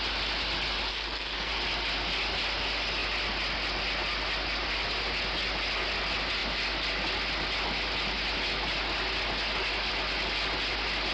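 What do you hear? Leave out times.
Vibratory bowl feeder running at production speed: a loud, steady, dense rattle of plastic bottle caps being shaken up the spiral track of the stainless-steel bowl, over a steady low hum.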